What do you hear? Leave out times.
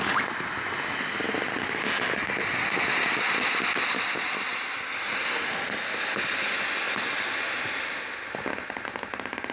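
Air hissing out of an inflatable vinyl air mattress's valve as it is pressed down to deflate, with crackling and crinkling of the vinyl under the hand.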